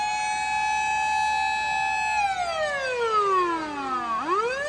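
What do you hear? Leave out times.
Japanese fire truck siren wailing.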